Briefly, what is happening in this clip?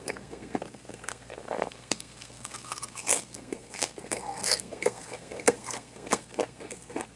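Biting and chewing a crusty chocolate-filled ring bread.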